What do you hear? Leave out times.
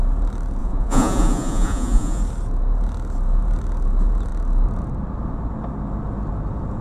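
Steady road and engine rumble heard from inside a car driving in city traffic on a wet road.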